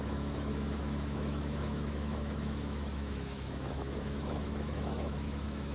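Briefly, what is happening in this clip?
Outboard motor of a coach's launch running steadily alongside a rowing eight: an even, low engine drone.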